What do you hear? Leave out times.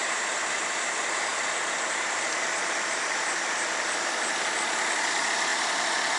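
Fire trucks' diesel engines running steadily at idle, a continuous even noise without any sudden sounds.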